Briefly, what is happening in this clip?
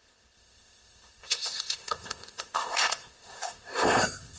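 Brass parts of a Svea No. 100 stove being handled, metal rubbing and scraping against metal.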